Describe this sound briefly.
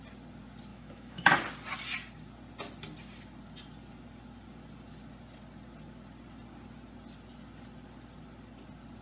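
Scattered clinks and knocks of a chisel and other hand tools being handled and set down on a workbench and a braced guitar top.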